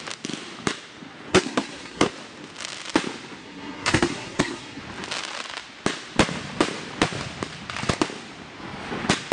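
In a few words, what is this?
fireworks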